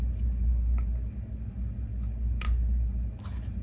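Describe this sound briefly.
Small sharp clicks and snaps of resin print supports being broken out of a 3D-printed part, about five in all.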